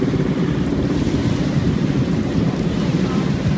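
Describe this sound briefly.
Wind buffeting the microphone over small waves lapping at the water's edge.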